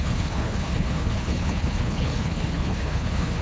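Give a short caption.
Plaxton Beaver 2 minibus's diesel engine running with a steady low rumble, heard from inside the passenger saloon.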